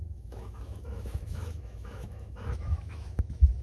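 Golden retriever panting in quick repeated breaths close by, with a couple of sharp knocks near the end.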